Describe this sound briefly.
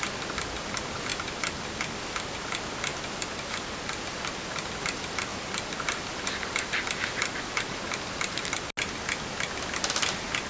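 Small brass model Stirling hot-air engine running, its mechanism making a steady, even ticking over a faint hiss.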